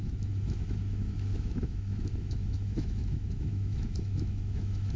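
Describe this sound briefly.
Motorboat engine running at speed under a haze of wind and water noise.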